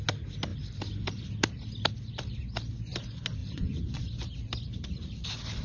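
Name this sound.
dough patting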